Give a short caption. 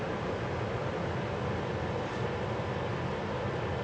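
Steady whirring hum of a kitchen fan, with a few faint clinks of utensils against a pot or bowl.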